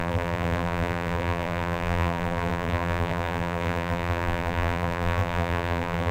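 A steady low hum with an even hiss, unchanging throughout, with one faint tick just after the start.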